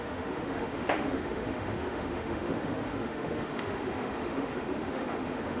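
Steady hiss and hum of a thick onion and cashew masala cooking in a covered pan on an induction cooktop, with one short click about a second in.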